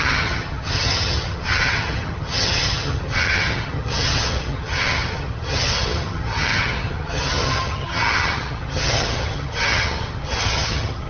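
A woman breathing audibly in a quick, even rhythm, one inhale and one exhale about every second, paced to a yoga arm-opening exercise.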